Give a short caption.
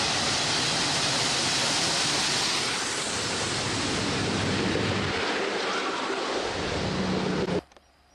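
Southern 2-8-2 steam locomotive No. 4501 and a trailing Norfolk Southern diesel unit passing close by: a loud, steady rushing noise of the train with no distinct exhaust beats.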